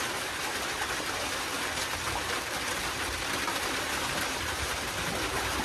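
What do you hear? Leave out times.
Steady rain falling, an even hiss with no break.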